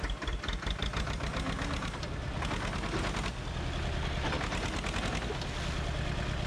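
Small SAME tractor's diesel engine running as it drives, a steady low rumble with a rapid, even pulsing clatter.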